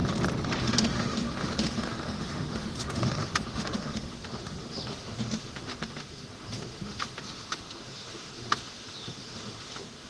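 Car driving slowly over a rough, muddy dirt road, heard from inside the cabin: a low rumble of engine and tyres with scattered clicks and knocks, fading as the car slows toward a stop.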